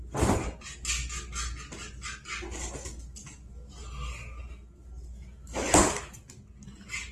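Refrigerator being opened, with bottles and jars clinking as items are moved around inside, and the door shutting again. There is a sharp knock near the start and another about five and a half seconds in.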